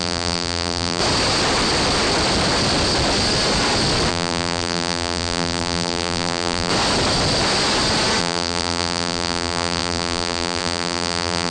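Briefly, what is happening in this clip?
Malossi 77cc two-stroke engine of a Piaggio Zip SP racing scooter running hard at racing speed, heard from a camera mounted on the scooter, very loud and overloading the recording, mixed with rushing wind noise.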